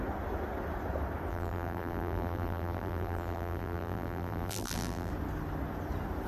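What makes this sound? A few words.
slingshot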